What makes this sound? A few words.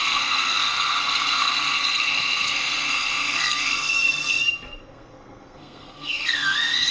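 lathe cutting tool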